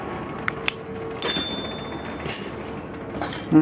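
Steady workshop background noise with a faint hum, a few light clicks, and one sharp click about one and a half seconds in that rings briefly like struck metal.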